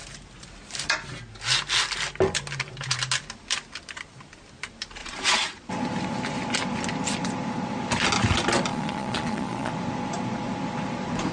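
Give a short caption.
Light clicks and knocks of food and kitchenware being handled with a plastic-gloved hand.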